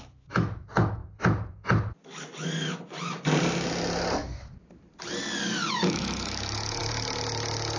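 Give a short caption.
Circular saw cutting wooden boards. Several short cuts come first, each ending in a falling whine as the blade spins down.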